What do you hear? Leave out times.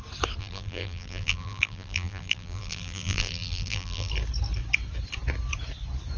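Eating blue crab: chewing, with many small clicks and crunches of crab shell being bitten and picked apart over a low rumble.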